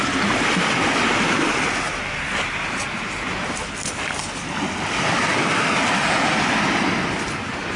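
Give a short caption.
Small waves breaking and washing up a pebble shore.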